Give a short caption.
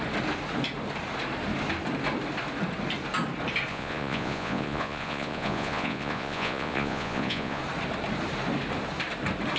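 Old water mill running: a steady rush of water with a dense patter of rattles from its turning gear wheels and belt-driven pulleys.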